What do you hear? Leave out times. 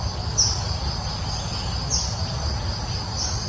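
Steady high-pitched insect chorus, with about seven short, high chirps scattered over it and a steady low rumble underneath.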